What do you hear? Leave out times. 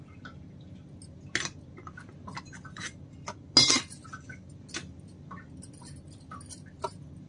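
Miniature stainless-steel toy kitchen utensils (tiny plates, lids and pots) being handled and set down on a wooden table: scattered light metal clinks and taps, with a few longer clattering spells.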